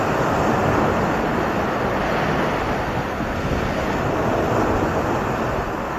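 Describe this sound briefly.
Ocean waves breaking.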